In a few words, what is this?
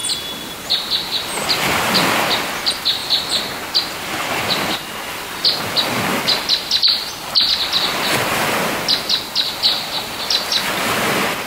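bird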